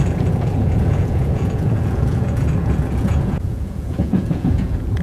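Passenger train running, heard from inside the carriage: a steady low rumble that cuts off suddenly near the end.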